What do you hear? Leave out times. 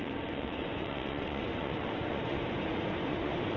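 Motor and propeller of a scratch-built Depron foam RC plane running steadily in flight, heard from on board over heavy wind rush.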